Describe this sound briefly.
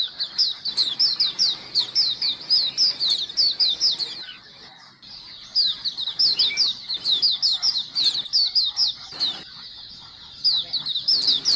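A caged flock of white-eyes (pleci) chirping together: a dense, rapid chatter of short, high, downward-slurred notes.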